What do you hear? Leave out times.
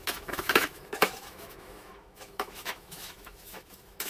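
Sandpaper scraping over a rusty steel hammer head, sanding the rust off: a rasping hiss, sometimes in long steady stretches and sometimes in short strokes, with many sharp clicks and knocks between them.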